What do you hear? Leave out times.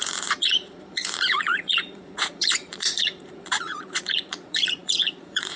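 Budgerigar warbling and chattering: a continuous, busy stream of short chirps and clicks.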